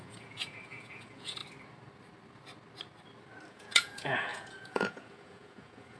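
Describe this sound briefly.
Metal clicks and scrapes from handling a Polytron washing machine's spin-dryer motor as its wound stator is worked out of the steel housing.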